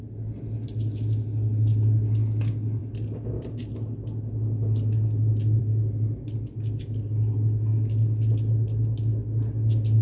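Seasoning shaker shaken over a raw bacon weave, the dry rub rattling in the bottle and sprinkling out in quick, irregular ticks that start about half a second in, over a steady low hum.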